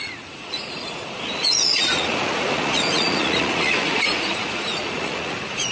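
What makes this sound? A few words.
ocean waves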